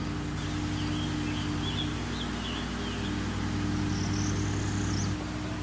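A steady low mechanical hum from a running motor, changing slightly a little over halfway through, with birds chirping faintly in the first half.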